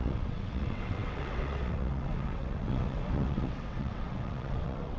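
A steady, low engine rumble from passing motor traffic or an aircraft.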